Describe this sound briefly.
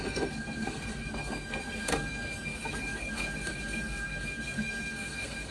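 Light clicks and taps of metal parts and a screwdriver being handled inside a Zebra ZT410 thermal label printer's metal chassis.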